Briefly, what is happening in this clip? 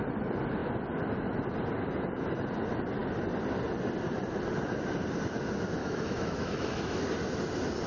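Subway train rumbling into an underground station.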